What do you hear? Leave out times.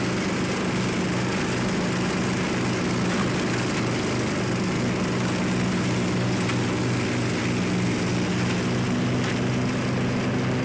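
Murray lawn mower's engine running steadily under load while bagging leaves.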